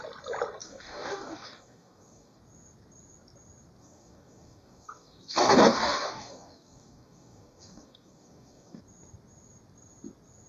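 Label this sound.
cast net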